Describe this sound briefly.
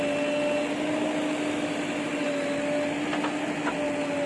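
JCB 3DX backhoe loader's diesel engine running at steady high revs with a constant drone, its pitch dipping briefly several times as the arm and bucket work under load.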